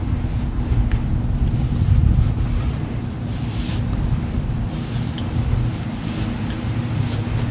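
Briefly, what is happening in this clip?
Damp microfiber cloth wiping along a car door's belt-line weatherstrip channel: faint, irregular rustling and rubbing over a steady low background hum.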